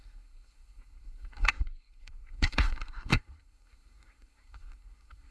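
Sneaker footsteps crunching and scuffing on a dry, gritty rocky trail, with a loud scrape about two seconds in and a burst of several more near the three-second mark, over a low steady rumble.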